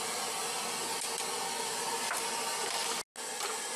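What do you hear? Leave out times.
Steady hiss of a street noodle cart's boiling-water pot and burner, with a few light clicks of bowls and utensils.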